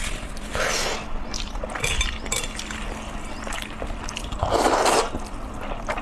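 Close-miked eating sounds: wet chewing and slurping, with a loud slurp of noodles about four and a half seconds in.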